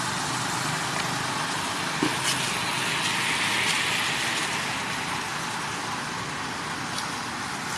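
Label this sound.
vehicle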